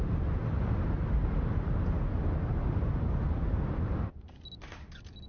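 A loud, steady rush of city noise, heavy in the low end, that cuts off abruptly about four seconds in. It gives way to a quick run of camera shutter clicks from press photographers, a couple of them with a short high beep.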